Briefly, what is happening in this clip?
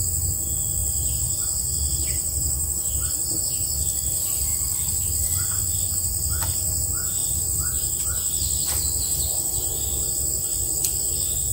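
Steady high-pitched drone of insects, running unbroken throughout.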